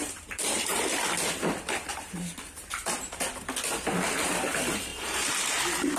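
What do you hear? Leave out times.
Pieces of black hard plastic scrap clacking and clattering as they are hand-sorted and tossed onto piles: irregular knocks of plastic on plastic.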